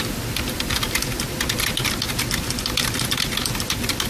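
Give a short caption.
Typing on a computer keyboard: quick, irregular keystrokes going on without a break, a few louder clacks among them, over a steady low hum.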